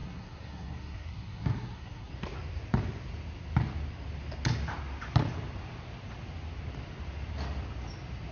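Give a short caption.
A basketball bouncing on a hard outdoor court during one-on-one play.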